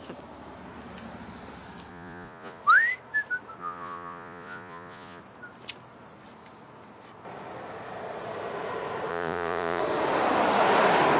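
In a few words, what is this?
whistle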